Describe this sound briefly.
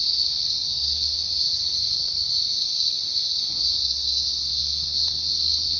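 Insects singing, a steady high-pitched continuous trill that holds unbroken throughout, with a faint low rumble coming and going underneath.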